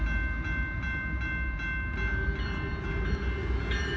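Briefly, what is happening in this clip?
Canadian Pacific diesel freight trains passing close by: locomotive engines running and the steady rumble and clatter of freight cars on the rails, with sustained horn tones over it.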